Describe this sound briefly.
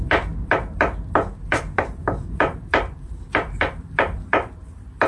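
Kitchen knife chopping hard-boiled eggs on a wooden cutting board.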